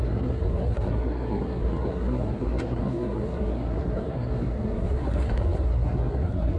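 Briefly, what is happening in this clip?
Tokyu city bus under way, heard from inside the cabin: steady engine and road rumble, with the engine note drifting slowly up and down in pitch. A few brief hissing noises come through.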